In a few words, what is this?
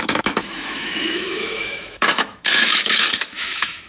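plastic clicking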